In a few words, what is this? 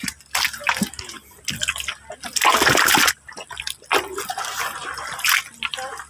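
footsteps in mud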